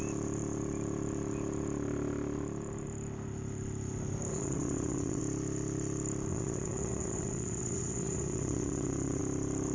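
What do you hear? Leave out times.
Honda Monkey's small single-cylinder four-stroke engine running steadily while the bike is ridden, heard from on the bike. The engine note changes pitch a few times.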